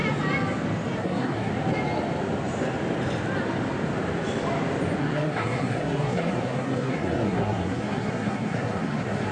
Cra., Bogotá, Colombia - Residential complex park in Suba, Bogota.
Recorded in the park of a residence. Wind sounds, traffic (motors, horns, buses) with construction sound (hammers, construction machinery in locative arrangements) in the background. also sounds of children and dogs.